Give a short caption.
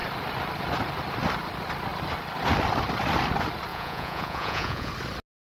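Steady rushing wind and road noise on a handheld phone's microphone from a motorcycle riding at speed, swelling and buffeting irregularly.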